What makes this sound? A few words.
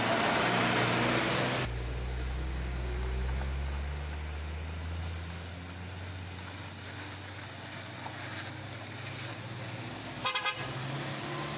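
truck engine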